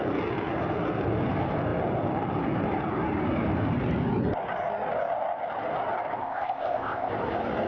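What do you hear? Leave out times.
Jet engine of a fighter jet flying a display pass, a steady loud rushing noise.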